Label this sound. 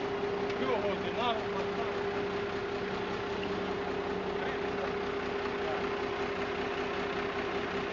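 truck crane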